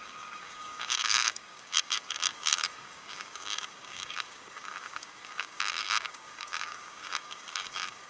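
Paintbrush dabbing and scrubbing resin into glass-fibre matting on a fibreglass car body panel: irregular runs of short scratchy strokes, busiest about one and a half to two and a half seconds in and again around five and a half seconds in.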